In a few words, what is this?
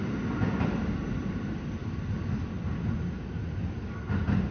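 subway train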